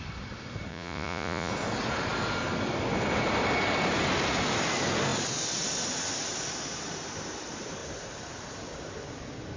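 Twin rear-engined jet airliner passing low overhead as it comes in to land. Its engine noise builds to a peak about halfway through, with a thin whine and then a high hiss, and eases off as it heads down the runway.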